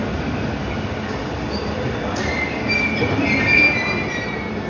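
London Underground tube train running with a steady rumble. A high wheel squeal comes in about halfway through and is loudest just before the four-second mark, then fades.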